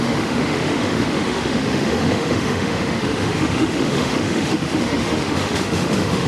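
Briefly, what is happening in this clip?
Long freight train of autorack cars rolling steadily past, wheels clattering on the rails under a continuous, even rumble.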